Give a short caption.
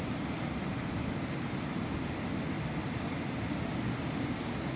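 A steady low rumble of outdoor background noise with a few faint ticks.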